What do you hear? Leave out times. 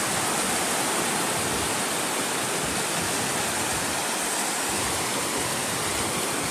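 Steady, even rush of small sea waves washing along the shore, with a constant high hiss over it.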